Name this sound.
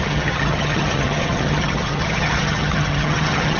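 waves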